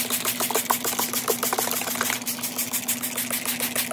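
Trigger spray bottle squirting liquid starch onto denim jeans in quick repeated spritzes, several a second, over a steady low hum.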